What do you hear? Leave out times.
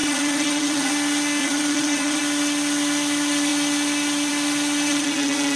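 Le Todar 2204 2300Kv brushless motor spinning a 6x4.5 HQ propeller on a thrust stand.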